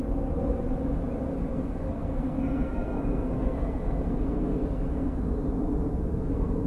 Up on the hill, noisy of all the traffic coming from the city below, planes also.
PCM-M10, SP-TFB-2, binaural.